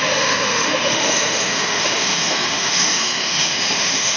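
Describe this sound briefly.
Yellow-and-blue NS double-deck electric passenger train passing at a distance, its wheels running on the rails.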